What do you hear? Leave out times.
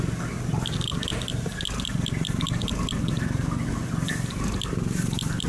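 Domestic cat purring steadily close up while being stroked, with runs of small quick clicks from its mouth and tongue.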